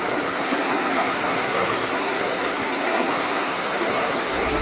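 Fast-running river: a steady rush of water. A low rumble comes in near the end.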